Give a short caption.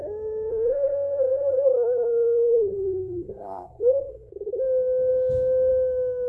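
Female puter pelung (domestic ringneck dove) calling for a male. First comes a fast warbling run of notes.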